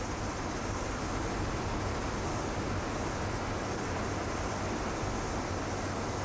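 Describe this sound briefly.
Ocean surf breaking on a boulder shore: a steady, deep rumble of waves with no single crash standing out.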